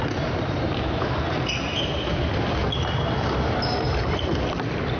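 Indoor futsal play on a wooden gym floor: several short, high sneaker squeaks as players cut and turn, and a few sharp knocks of the ball being kicked, over a haze of voices from around the hall.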